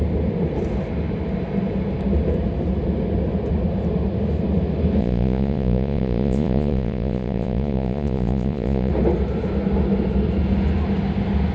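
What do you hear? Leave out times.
Shinkansen train heard from inside the passenger cabin as it pulls away.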